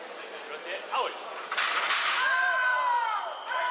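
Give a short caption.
Women's sabre bout: sharp impacts of stamping footwork and blade contact.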